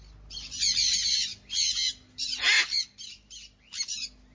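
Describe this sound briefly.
Pet aviary birds calling: cockatiels and other small birds giving short chirps and whistled calls.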